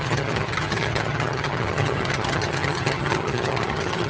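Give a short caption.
O gauge model freight cars rolling past on three-rail track, their wheels running with a steady rumble and rapid clicking over the rail joints and switches.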